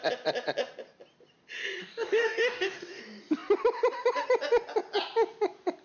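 Baby laughing: runs of high-pitched giggles at about five pulses a second, broken by short pauses between the runs.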